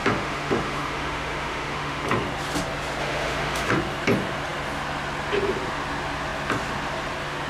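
Scattered metal clicks and knocks from a new Grizzly metal lathe's chuck and headstock being handled by hand. A steady fan hum runs underneath. The loudest pair of knocks comes about halfway through.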